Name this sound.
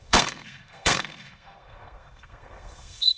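shotgun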